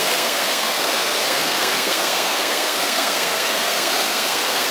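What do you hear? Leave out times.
Waterfall pouring down a rock chute into a pool: a steady, even rush of falling water.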